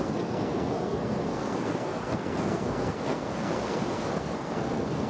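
Steady wind noise from air rushing over the microphone of a camcorder taped to a hang glider's control bar in flight.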